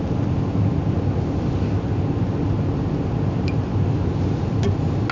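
Room tone: a steady low hum with a few faint ticks, and a short run of clicks near the end.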